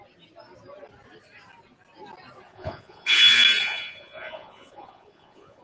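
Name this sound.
scoreboard horn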